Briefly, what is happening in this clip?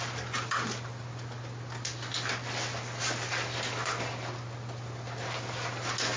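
Rustling and handling of a folded SMDV softbox's fabric.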